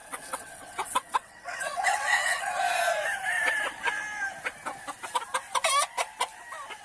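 Chickens in a coop yard: roosters crowing and hens clucking, loudest about halfway through, with sharp clicks scattered throughout.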